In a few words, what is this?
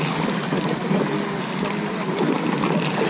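footsteps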